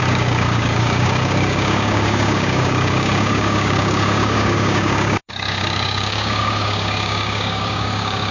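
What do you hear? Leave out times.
Tractor's diesel engine running steadily.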